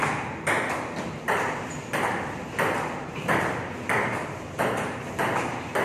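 Table tennis rally: the ball clicking off the bats and bouncing on the table in a steady, unbroken back-and-forth, about three clicks a second.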